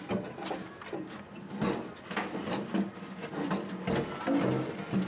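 Scattered clicks and knocks from a Chevy Malibu wagon's fuel tank being let down on a floor jack, with a heavier knock about four seconds in.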